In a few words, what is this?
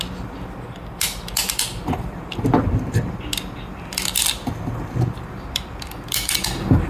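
pistol magazine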